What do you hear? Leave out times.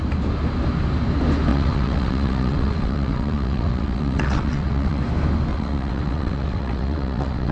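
Tram interior sound: a steady low rumble from the tram.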